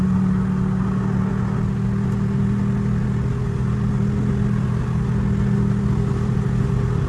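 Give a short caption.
Factory Five GTM's mid-mounted Corvette Z06 V8 heard from inside the cabin while driving.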